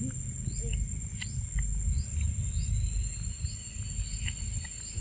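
Outdoor ambience: a steady low rumble with a small bird chirping short notes about twice a second and a faint high insect hum through the middle. Scattered soft clicks sit on top.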